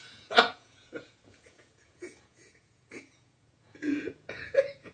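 A man laughing hard, mostly as wheezing breaths and short gasps with long gaps between them, then a few short voiced laugh bursts near the end.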